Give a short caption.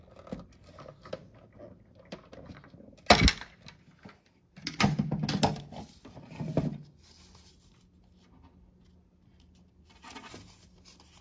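A paper instruction leaflet is unfolded and handled, in several bursts of rustling and crackling.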